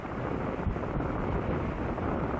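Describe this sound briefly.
Wind buffeting the microphone of a camera on a moving bicycle: a continuous, uneven rumble with road noise beneath it.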